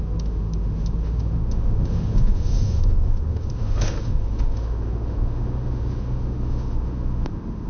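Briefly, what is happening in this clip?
Interior sound of a Mercedes A-Class A180d on the move: the four-cylinder diesel engine and tyre-and-road noise as a steady low drone in the cabin.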